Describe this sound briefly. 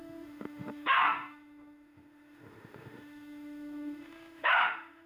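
Puli dog barking.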